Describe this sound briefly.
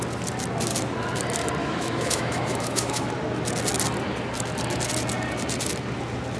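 Plastic layers of an AoShi WRM 6x6 speed cube being turned fast, an irregular run of quick clicks and clacks, over a steady low hum.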